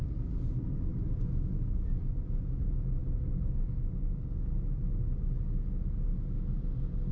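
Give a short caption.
Toyota Vitz's 1.0-litre three-cylinder 1KR engine and tyres on the road, a steady low rumble at an even pace while driving, with a few faint clicks.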